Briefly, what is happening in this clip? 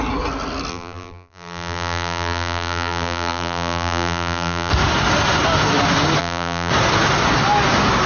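Low steady rumble inside a car cabin. After a sudden break, outdoor street ambience with traffic noise takes over.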